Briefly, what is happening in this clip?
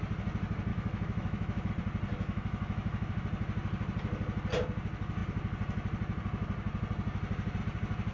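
The Woodland Mills HM130 sawmill's 14 hp Kohler engine running steadily, with several sharp knocks scattered through.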